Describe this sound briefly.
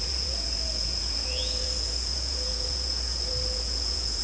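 Insects trilling in a steady, unbroken high-pitched drone, with a scattering of short bird chirps over it.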